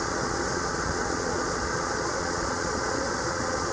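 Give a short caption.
Rubber-tyred airport people mover (Atlanta's Plane Train) running at speed through a tunnel, heard from inside the car: a steady rolling rumble under a strong, even hiss.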